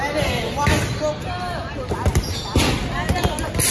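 Dodgeballs hitting the court and players in a series of sharp impacts: one about a second in, a quick cluster between two and three seconds, and a louder one near the end, over the shouts and chatter of young players.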